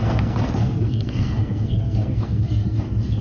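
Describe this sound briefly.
A steady low hum with a fast flutter, under faint rubbing and scattered light taps of a hand working flour in a plastic bowl.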